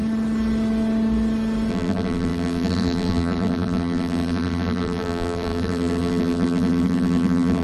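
Hydraulic scrap metal baler running with a steady mechanical hum as its ram pushes a pressed bale of scrap wire out of the chamber. The hum grows louder near the end and then drops back.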